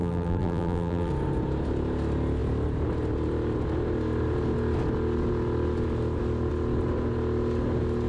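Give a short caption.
Yamaha F6 single-cylinder four-stroke outboard running steadily under way, pushing a small aluminium canoe.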